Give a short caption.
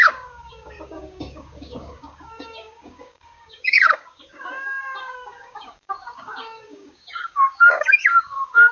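Black-capped lory calling.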